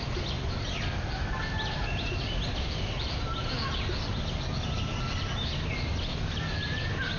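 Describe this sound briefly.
Rural village ambience: a steady low rumble under many birds chirping and calling, with a dense high chatter.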